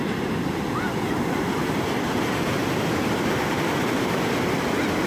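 Small ocean waves breaking close in and washing up the sand: a steady, even rush of surf.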